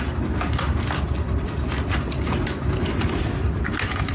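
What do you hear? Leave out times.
Scattered light clicks and knocks of metal cans and small items being moved about on a shelf during rummaging, over a steady low hum.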